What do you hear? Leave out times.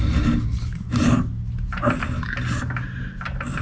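Hands working a milling machine's piston vise and lifting out an aluminium piston: scattered clicks, light metal knocks and scrapes, over a steady low hum.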